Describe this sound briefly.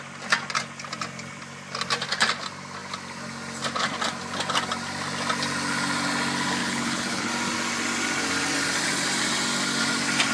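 Kubota RX-202 mini excavator's diesel engine running steadily as the machine digs, with scattered knocks and clanks.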